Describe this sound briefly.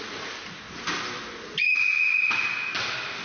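Volleyball play in a gym: the ball is struck by hands and bounces on the floor in repeated knocks, under a murmur of voices in the hall.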